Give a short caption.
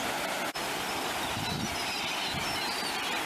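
Steady rush of surf and churning water.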